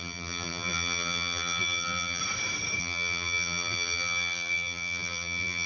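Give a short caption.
Freight train passing.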